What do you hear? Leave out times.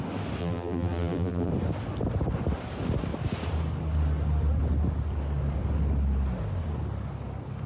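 Outboard-powered boat under way at speed: a steady low engine hum, with water rushing in the wake and wind gusting on the microphone.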